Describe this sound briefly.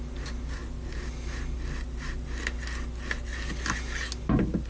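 Knife sawing through a seasoning-coated baked pork chop, a run of light scraping strokes against the plate.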